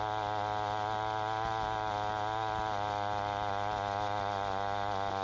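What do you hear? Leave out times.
Two-stroke chainsaw running under load as its bar rips lengthwise through a jackfruit log. The engine pitch keeps wavering up and down as the chain bites and frees in the cut.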